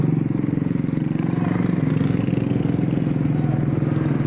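Motor scooters and a small car passing close by in street traffic, their engines running with a steady low drone.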